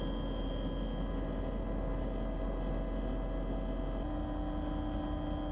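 Steady drone of an aircraft in flight, heard from on board, with a few steady hum tones. One of the tones steps up slightly in pitch about four seconds in.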